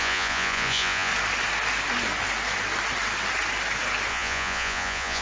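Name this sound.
audience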